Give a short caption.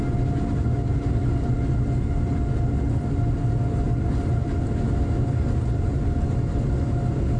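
Boeing 787-9's Rolls-Royce Trent 1000 turbofans spooling up for the takeoff roll, heard in the cabin.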